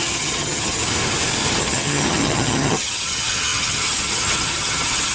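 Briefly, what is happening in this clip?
Cement tank wagons of a freight train rolling past: a steady hissing rush of wheels on rail.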